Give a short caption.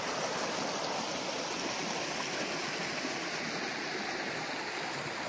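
Water gushing steadily through a breach raked open in a peat beaver dam as the pond behind it drains.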